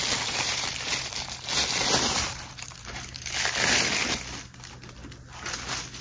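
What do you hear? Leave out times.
Thin clear plastic packaging crinkling and rustling in irregular bursts as sunglasses are unwrapped from a plastic bag, with a few light clicks.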